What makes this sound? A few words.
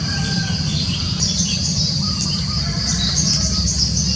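insects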